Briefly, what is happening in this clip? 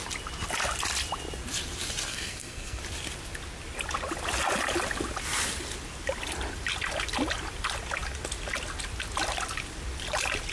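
Shallow stream water sloshing and splashing irregularly as hands work and rinse in it.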